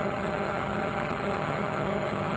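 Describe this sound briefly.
Radio-controlled pusher model autogyro's motor and propeller, heard close up from its onboard camera, running at a steady pitch.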